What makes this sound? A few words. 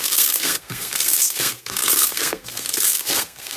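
slime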